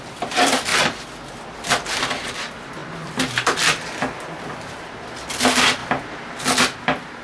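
Kitchen knife chopping Swiss chard on a wooden cutting board: crisp cuts through leaves and stems with knocks of the blade on the board, in short bursts every second or two.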